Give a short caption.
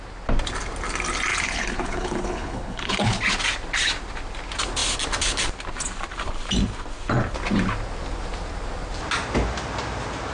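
Kitchen sink tap running and splashing, with dishes clinking.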